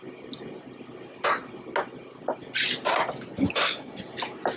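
Handling noises: a string of sharp clicks and knocks mixed with short crinkling rustles, about a dozen in all and starting about one and a half seconds in, as a foil pan and the camera are handled.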